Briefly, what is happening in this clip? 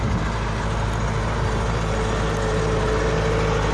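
Massey Ferguson 3070 tractor's diesel engine working steadily under load as it pulls a Lemken Opal 110 reversible plough through the soil.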